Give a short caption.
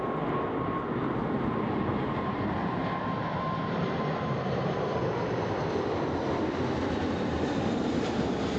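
Airbus A380 four-engine jet noise during a takeoff climb-out: a steady loud roar that slowly fades.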